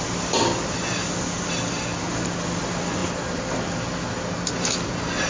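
Steady hum of commercial kitchen ventilation. A few sharp clinks of pots and utensils come through it: one just under half a second in, a softer one about one and a half seconds in, and two or three close together near the end.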